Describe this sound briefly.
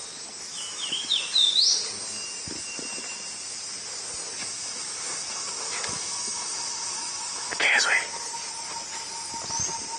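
Rainforest ambience: a steady high-pitched insect drone throughout.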